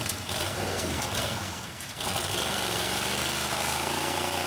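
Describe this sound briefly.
Diesel engine of a Ford pickup with an exhaust stack, revved hard under load as the truck tries to drive out of a mud bog, its wheels spinning in the mud. The engine note holds, climbs.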